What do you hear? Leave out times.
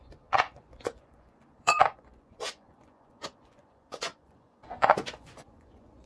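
A metal spoon clinking and knocking against glass dessert bowls as whipped cream is spooned in.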